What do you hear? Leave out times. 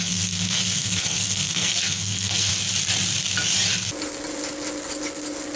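Wooden spatula stirring and tossing flattened rice (poha) with peanuts and onions in a non-stick frying pan, with a light sizzle from the pan over a steady low hum.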